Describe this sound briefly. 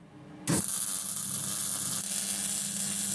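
Power tools working steel.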